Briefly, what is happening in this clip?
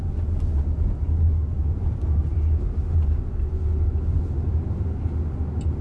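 Electric drive motor whine of a Jaguar I-Pace heard inside the cabin over low road rumble.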